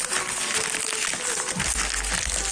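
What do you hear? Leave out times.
Plastic wrapping and bubble wrap crinkling and tearing as they are pulled open by hand, with many quick irregular crackles.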